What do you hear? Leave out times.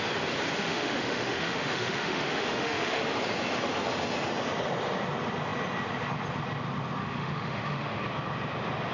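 Freight cars of a steel-slab train rolling past on curved track: steel wheels on rail with clickety-clack and a faint, steady high squeal from the wheels on the curve.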